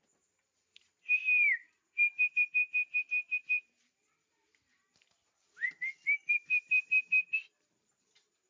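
A person whistling to call puppies: a long note that drops at its end, then a quick run of short notes on one pitch, about six a second, and later a second run of short notes that climbs slightly at first.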